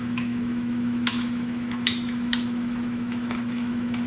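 A steady low electrical hum with several light clicks and taps from a camcorder being handled on a small tripod.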